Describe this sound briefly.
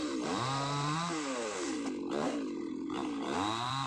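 Two-stroke chainsaw cutting brush and palm fronds, revved up and down in repeated short bursts between drops back to idle.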